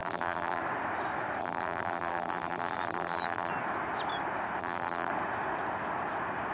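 Steady distant road-traffic roar with no change in loudness, and a few faint short high chirps near the middle.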